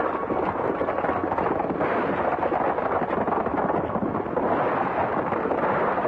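Several horses galloping hard: a dense, steady clatter of hoofbeats.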